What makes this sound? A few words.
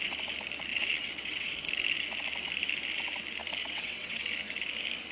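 insects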